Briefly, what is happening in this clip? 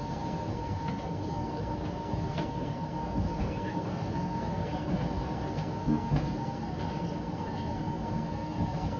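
Inside a moving passenger train's sleeper carriage: a steady low rumble of wheels on the rails with scattered faint clicks. A constant high hum runs over it.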